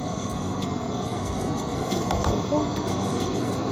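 Steady background hum, with two sharp clicks close together about two and a half seconds in, from the plastic lid of a paper food cup being handled.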